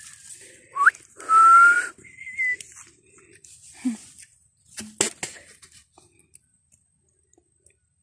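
A woman whistling through pursed lips, imitating chicks: short chirping peeps and a longer rising whistle in the first few seconds, the rising whistle loudest. A couple of sharp knocks follow about five seconds in.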